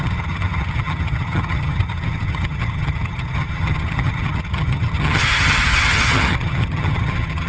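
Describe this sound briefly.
Freefall wind roaring over a body-worn camera's microphone, a loud steady rumble.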